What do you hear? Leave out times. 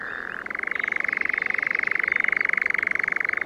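European nightjar churring.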